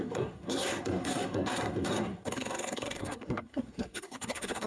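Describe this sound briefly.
Caster-mounting hardware and hand tools being handled while bolts are fitted to a steel tool cabinet: clinks of bolts and washers, tool clatter and scraping.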